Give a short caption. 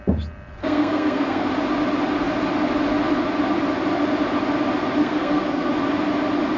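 A steady machinery drone with a strong low hum and several fixed tones.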